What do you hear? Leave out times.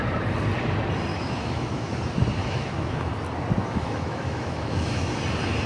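Diesel engine of an MLW RS18 locomotive (an ALCO 251 V12) running at low throttle as the engine slowly approaches: a steady low rumble.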